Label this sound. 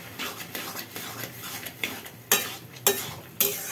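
spatula stirring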